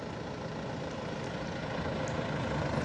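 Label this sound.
road vehicle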